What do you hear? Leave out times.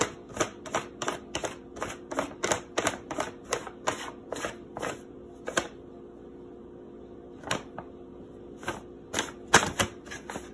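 Brown paper bag crinkling and crackling as cats tread, paw and shift inside it: irregular sharp crackles coming in dense runs with quieter gaps, over a faint steady hum.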